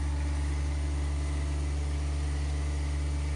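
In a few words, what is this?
tractor engine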